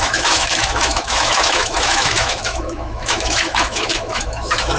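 Aluminium foil crinkling and crackling as a hand presses and crimps it down around the rim of a glass baking dish. The crackles come thick at first and thin out to a few scattered ones after about half way.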